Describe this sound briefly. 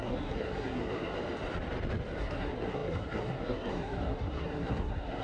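Amtrak passenger train, a GE P42DC Genesis diesel locomotive hauling Superliner bilevel cars, passing a grade crossing at speed: a loud steady rumble with wheel clatter on the rails.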